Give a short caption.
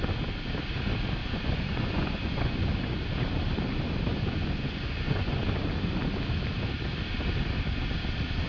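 Steady low rumble of a car idling at a traffic light while cross traffic passes, with wind noise on the microphone.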